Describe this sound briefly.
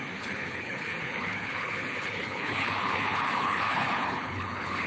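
Steady toll-road traffic noise.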